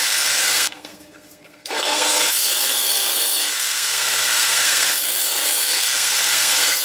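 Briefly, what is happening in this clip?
Table saw cutting small wooden pieces.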